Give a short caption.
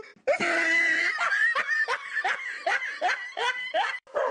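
Laughter in quick, repeated short bursts.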